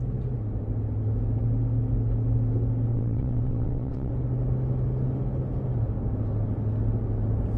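2019 GMC Yukon's engine and road noise heard from inside the cabin while driving, a steady low drone that steps slightly lower in pitch about six seconds in. The engine is logging intermittent misfires at light throttle, which the owner suspects come from the fuel injectors or fuel pressure.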